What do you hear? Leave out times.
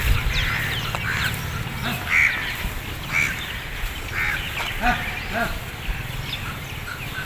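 Birds calling around the yard.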